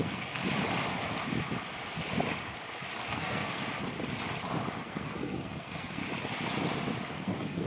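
Small waves breaking and washing onto a shore, with wind noise on the microphone.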